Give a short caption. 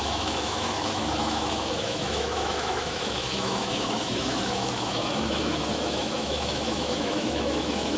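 Water from a garden hose running steadily into a plastic stock tank.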